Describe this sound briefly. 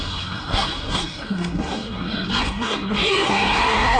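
Novarossi .28 two-stroke nitro engine of a 1/8-scale Losi 8ight XT truggy, revving up and down repeatedly as the truck is driven, its pitch rising and falling with the throttle.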